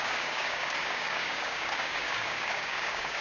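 A large crowd applauding steadily, a dense patter of many hands clapping.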